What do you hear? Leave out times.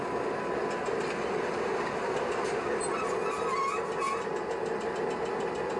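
DR Class 232 diesel locomotive running slowly past close by, its engine drone and rolling wheels growing steadily louder. A steady hum underlies it.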